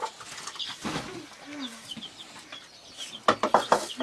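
Domestic chickens clucking, with short low calls and a quick run of high chirps near the end. About three and a half seconds in comes a burst of louder, sharper sounds.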